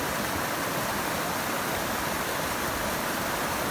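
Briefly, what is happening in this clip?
Silt-laden glacial meltwater river rushing and churning over boulders in a steady, unbroken rush of water.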